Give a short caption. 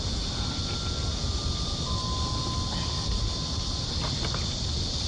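Steady high-pitched drone of an insect chorus, with a few faint, short whistled notes now and then.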